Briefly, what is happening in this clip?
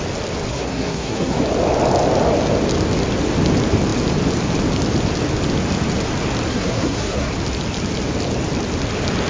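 Ocean surf mixed with rain.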